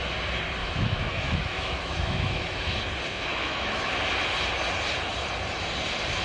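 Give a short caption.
Jet engines of an Airbus A320 airliner on the runway.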